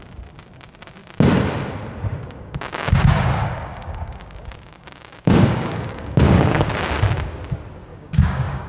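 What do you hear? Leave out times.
Aerial firework shells bursting overhead.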